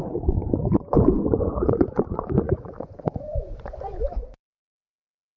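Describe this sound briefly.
Sea water sloshing and washing over a GoPro at the waterline.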